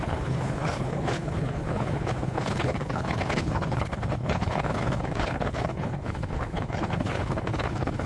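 Motorcycle engine running steadily during a ride, with heavy wind buffeting the camera microphone in gusts.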